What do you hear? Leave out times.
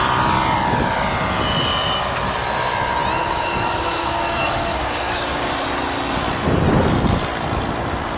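A Seagull AT-6 Texan radio-controlled model airplane's engine runs steadily at low throttle.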